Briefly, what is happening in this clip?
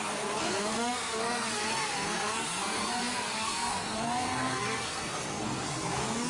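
Several two-stroke chainsaws revving up and down over and over, their engine notes overlapping in repeated rising and falling swoops.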